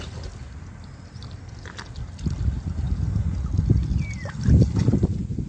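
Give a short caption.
Shallow seawater trickling and lapping, with scattered sharp knocks and scrapes as a large knife cuts into a sailfish on a wooden board. Uneven low rumbles later on, like wind buffeting the microphone.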